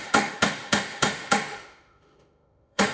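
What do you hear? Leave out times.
Hammer peening replacement rivets on a copper pan's handle, the pan held on a steel bar.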